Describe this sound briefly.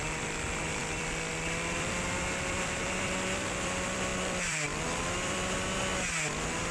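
Kioritz 260 two-stroke brush cutter engine running.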